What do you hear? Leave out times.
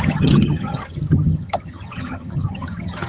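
Water splashing and lapping against a small boat's hull.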